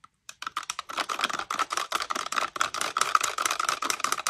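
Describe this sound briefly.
Metal palette knife stirring and scraping paint around a small cup, in three long runs of rapid small scrapes with short pauses between.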